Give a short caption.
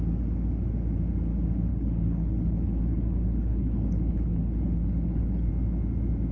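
Boeing 767-300 jet engines at climb power heard from inside the passenger cabin: a steady, unbroken roar with a low hum and a faint steady high whine.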